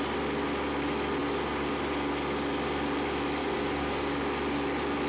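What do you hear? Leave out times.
Kubota B2301 compact tractor's three-cylinder diesel running at raised revs while the front loader lifts a pallet of about 745 lb of weights.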